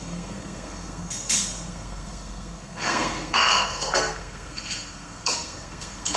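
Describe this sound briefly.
Metal spoon clinking and scraping against ceramic plates and a bowl in a scatter of short separate clinks.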